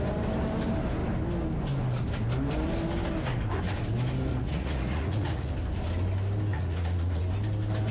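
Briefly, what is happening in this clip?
Race car engine heard from inside the cockpit, its pitch rising and falling again and again as the driver goes on and off the throttle.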